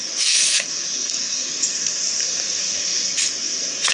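A short burst of hissing air at a mower tire's valve stem as the air hose chuck is pressed on while the tire is brought to near max pressure, then two sharp clicks. Crickets chirp steadily underneath.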